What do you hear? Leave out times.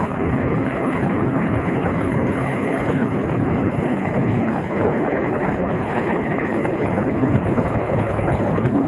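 Street go-kart engine running steadily with road noise while driving.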